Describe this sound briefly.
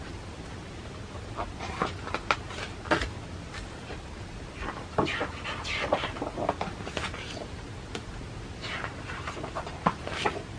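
Pages of a large photobook turned by hand: the paper rustles and brushes in short scratchy bursts, with small taps, several times over.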